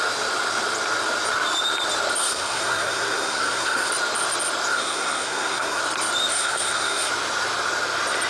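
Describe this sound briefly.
LGB G-scale model streetcar running along garden-railway track: a steady whirr from its electric motor and gears, with wheels clicking now and then over the rail joints.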